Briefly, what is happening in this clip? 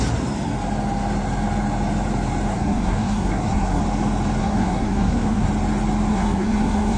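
Komatsu D155AX crawler bulldozer's diesel engine running steadily at idle.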